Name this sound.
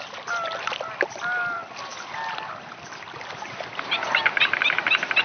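flamingo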